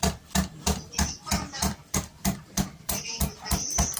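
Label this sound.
carving gouge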